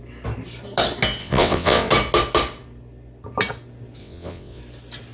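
Wire whisk clinking rapidly against the sides of a stainless steel saucepan while stirring icing, in a quick run of clinks about a second in that lasts about a second and a half, with one more clink about three and a half seconds in.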